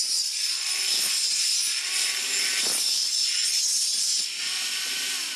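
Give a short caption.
Ryobi tile wet saw running with a high whine.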